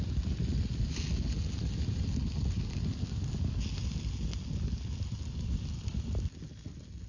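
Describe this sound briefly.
Bacon-wrapped sausages sizzling in their own grease on a steel grill grate over a campfire, with the fire crackling in scattered sharp pops.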